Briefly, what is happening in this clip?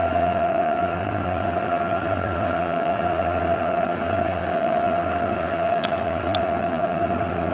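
Twin-hulled waterbus fast ferry passing under power.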